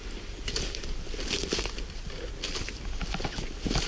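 Footsteps crunching and crackling through dry leaf litter, twigs and a thin layer of snow on the forest floor, in scattered irregular crackles.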